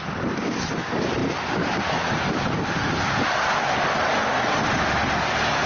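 Big-block 598 cubic-inch V8 idling, heard at the tailpipe of its 3½-inch Flowmaster dual exhaust, with wind buffeting the microphone.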